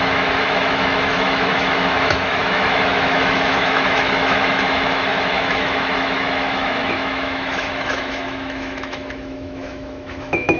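Glass electric kettle (Mueller) at the boil, a steady rushing noise with a low hum. A click about two seconds in as it switches itself off, after which the boiling noise slowly dies away. Near the end, a few light taps of a plastic scoop on a mug.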